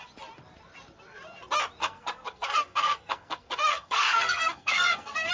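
Chickens squawking and clucking: after a quiet start, a rapid run of short, loud calls begins about one and a half seconds in and is densest around three and a half seconds in.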